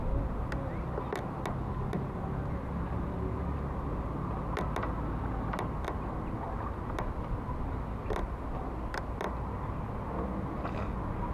Utena, Lithuania, in pontoon bridge
little microphones placed under pontoon bridge